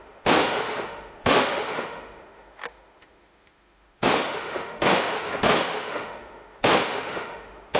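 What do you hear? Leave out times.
WASR-10/63 AK-type rifle in 7.62×39mm fired semi-automatically.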